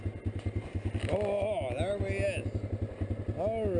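ATV engine running while riding, a steady rapid low putter, with a man's voice hollering twice over it: about a second in and again near the end.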